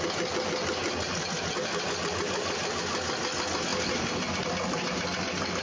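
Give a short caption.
Hydraulic excavators' diesel engines running steadily as the machines work.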